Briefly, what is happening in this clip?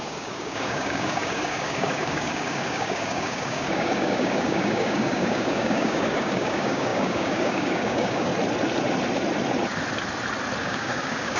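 Mountain stream running over rocks and small cascades.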